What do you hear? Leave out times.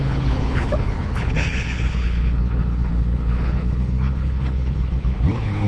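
Honda CBR600F2 inline-four motorcycle engine heard from the rider's seat, running steadily at low speed.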